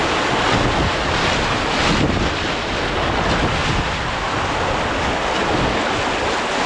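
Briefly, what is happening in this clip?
Rushing white water of a river rapid as a canoe runs down through the waves, mixed with wind buffeting the microphone.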